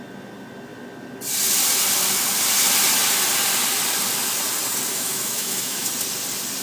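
Cognac poured into a hot skillet of steak drippings, deglazing it: a sudden loud sizzling hiss of steam about a second in, slowly dying down.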